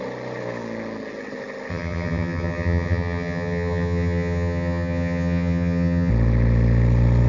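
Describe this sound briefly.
Ride-on lawn mower's small engine driving along.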